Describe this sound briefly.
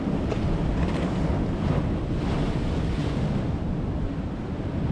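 Sea surf breaking and washing against the rocks of a rocky shoreline, with wind buffeting the microphone as a steady low rumble under it.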